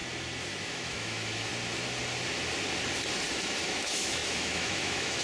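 Steady low hum, with a few short scraping or tapping sounds over it about three and four seconds in and near the end.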